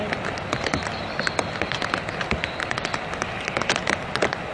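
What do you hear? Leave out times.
Rain falling, with many irregular sharp drop taps close to the microphone over a steady hiss.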